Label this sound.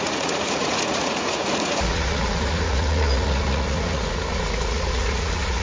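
rain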